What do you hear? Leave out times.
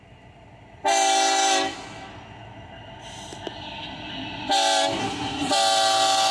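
Union Pacific diesel freight locomotive sounding its multi-note air horn for a grade crossing.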